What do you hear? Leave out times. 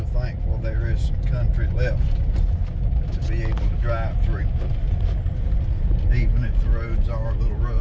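Car driving along a country road, heard from inside the cabin: a steady low rumble of road and engine noise.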